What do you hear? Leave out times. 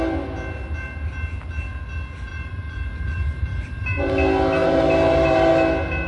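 Locomotive air horn of BNSF 6909 blowing for the grade crossing in separate chord blasts.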